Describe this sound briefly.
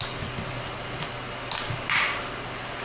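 Computer keyboard and mouse clicks: about eight sharp, separate clicks at irregular spacing.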